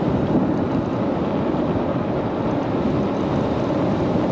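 Steady, loud wind noise rushing over the GoPro Hero 9 Media Mod microphone of a rider moving on an electric scooter, with no engine sound.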